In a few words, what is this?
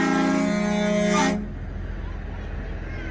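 air horn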